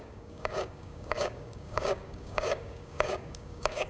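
Kitchen knife slicing a kiwi into thin slices on a cutting board: six short, even cuts about one every half-second or so, each ending in a light knock on the board.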